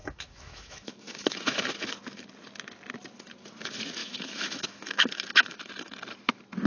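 Nylon shoulder straps of a Veto Pro Pac Tech Pac Wheeler tool backpack being folded and stuffed back into their pocket. The sound is a run of fabric rustling and handling noise, broken by irregular clicks and knocks from the straps' metal clips.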